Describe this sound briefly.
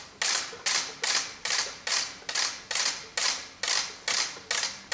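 Telegraph keys tapped by fingers, each press a sharp metallic click.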